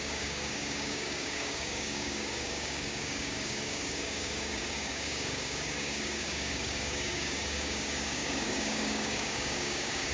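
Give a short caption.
Istobal M12+ rollover car wash in its 80-bar side high-pressure stage: a steady hiss of water jets spraying over a continuous machine hum.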